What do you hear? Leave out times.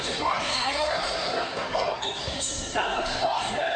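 Basketball game sounds in a gym: the ball bouncing on the hardwood floor, sneakers squeaking in short, high chirps, and players' voices echoing in the hall.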